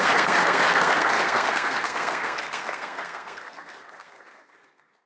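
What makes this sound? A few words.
applause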